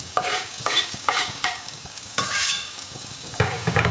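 Knife scraping chopped spring onions off a wooden chopping board into a non-stick wok: a run of sharp scrapes and knocks, the longest about two seconds in, over the soft sizzle of egg whites frying in the pan.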